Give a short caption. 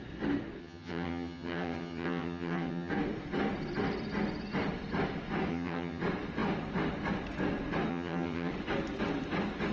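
Steam locomotive working hard as it approaches.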